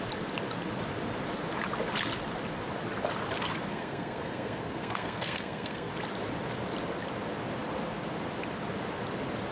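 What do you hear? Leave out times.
River water running steadily, with a handful of short sharp knocks and splashes scattered over it.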